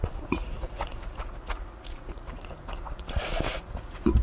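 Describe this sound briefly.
A person slurping up spicy stir-fried instant noodles close to the microphone in about four loud slurps, with chewing and small wet mouth sounds between them.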